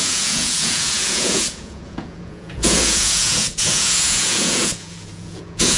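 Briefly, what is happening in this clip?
Gravity-feed paint spray gun hissing as it lays 2K direct gloss onto a car body, in runs of spraying broken by short stops each time the trigger is let go between passes.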